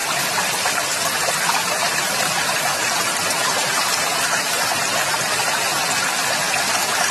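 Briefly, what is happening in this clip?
A forest stream running steadily, a constant rushing of flowing water.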